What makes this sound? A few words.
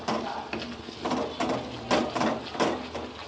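spatula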